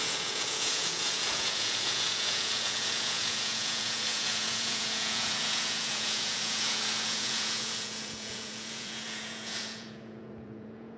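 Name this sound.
welding arc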